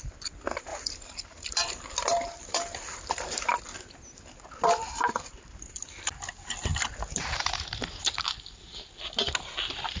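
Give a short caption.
A person eating noodles and seafood: chewing and biting, with irregular crisp clicks and wet smacks.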